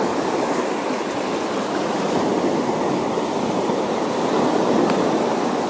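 Waves washing against the shore: a steady rush of water noise with no distinct breaks.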